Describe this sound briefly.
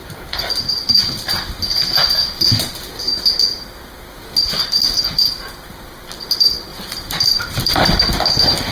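A beagle and a poodle play-fighting on a tile floor: irregular clicks and scuffles of their claws and paws on the tiles.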